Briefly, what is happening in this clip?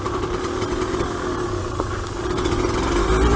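Yamaha DT125LC's liquid-cooled 125 cc two-stroke single engine running under way, its pitch rising and falling as the throttle is opened and closed, over a steady low rumble.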